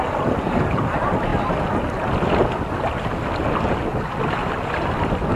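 Steady rush of wind buffeting the microphone, with water splashing and washing along the hulls of a sailing catamaran under way.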